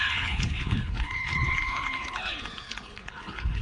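Excited high-pitched shouting, with a name called out at the start and one long, steady high shout held for about a second a little over a second in.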